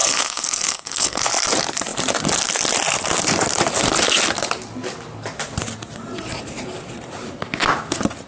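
Shiny foil wrapper of a baseball-card pack being torn open and crumpled by hand: a dense crinkling crackle for about five seconds, then quieter with a few sharp ticks near the end.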